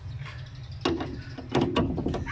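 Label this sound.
dog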